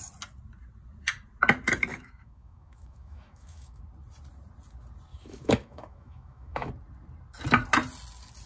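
Dry glutinous rice pouring from a plastic measuring cup into a glass bowl, a hiss of falling grains that stops about half a second in. Then scattered clicks and knocks as the measuring cup is handled and set down.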